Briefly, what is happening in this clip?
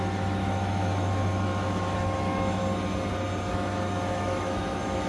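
York screw chiller with a variable-speed drive running: a steady low hum with several steady whining tones above it from the screw compressor and drive.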